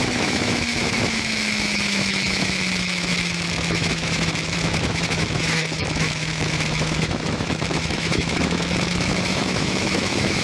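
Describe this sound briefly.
Onboard sound of a Yamaha R1 sportbike at speed on a wet track: a loud, steady wind and spray rush over the fairing.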